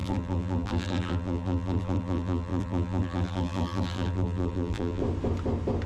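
A motor running steadily with a low hum and a rapid, even pulse, while a metal ladle scrapes and clinks a few times against a pan of thick sauce being stirred.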